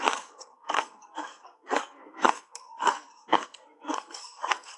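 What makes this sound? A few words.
ice chewing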